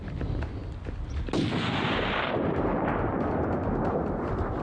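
A single hunting rifle shot about one and a half seconds in, its report rolling and echoing off the canyon walls for several seconds afterwards. A short sharp click near the end.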